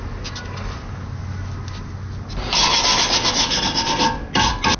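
A scraping rub lasting about a second and a half, followed by two short scrapes, as parts of the front suspension are worked by hand, over a low steady hum.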